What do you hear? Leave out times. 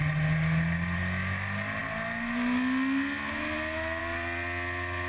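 BMW S1000RR's inline-four engine under way on track, heard from on the bike, its pitch sweeping up and down as the rider accelerates and eases off through the corners.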